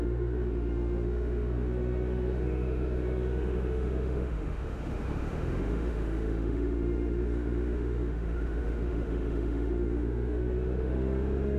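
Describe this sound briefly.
Kawasaki Z900's inline-four engine with an SC-Project full-system exhaust, heard from the saddle while riding.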